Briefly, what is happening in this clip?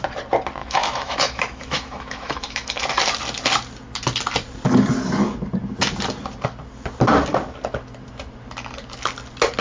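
Trading-card boxes and foil-wrapped packs being handled on a table: irregular taps, slides and crinkling of cardboard and foil, with a few sharper knocks as boxes are set down.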